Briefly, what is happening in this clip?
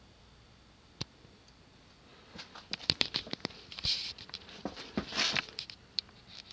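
Irregular clicks and rustling: two single clicks.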